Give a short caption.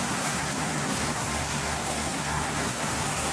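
Motorboat engine running steadily at cruising speed, heard from on board: a constant drone over the rush of the water churned up in its wake.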